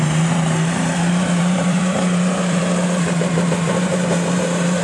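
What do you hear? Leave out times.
Heavy diesel tractor engine working hard under full load while pulling a weight-transfer sled.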